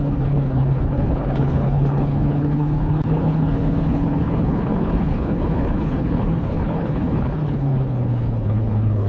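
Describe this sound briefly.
Lancia Delta Integrale's turbocharged four-cylinder engine pulling hard at rally pace.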